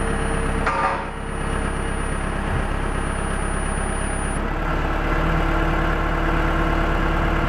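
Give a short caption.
Diesel engine of a 1999 SkyTrak 10054 telehandler running steadily.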